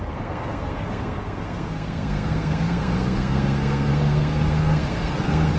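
A motor engine hums steadily, coming in about one and a half seconds in and growing gradually louder, over a steady wash of shoreline noise.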